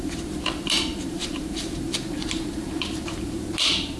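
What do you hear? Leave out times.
Scattered small clicks and taps of metal and plastic as the speed sensor is seated in a 700R4 transmission's extension housing and its 10 mm bolt is started by hand, over a steady low hum.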